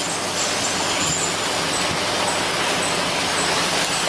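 Steady mechanical drone with a broad, even hiss and a low hum, the sound of a fishing boat's engines and machinery running.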